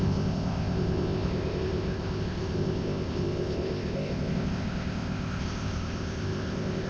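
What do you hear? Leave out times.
Walker riding mower's engine running at a steady pitch while mowing, with a steady hiss from the cutting deck and grass-catcher system.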